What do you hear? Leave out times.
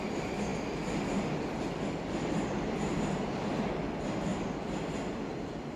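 Moscow Metro 81-760/761 "Oka" train pulling out of a station: a steady high whine from its electric drive as it gets moving, and wheel and rail noise building up as the cars run past.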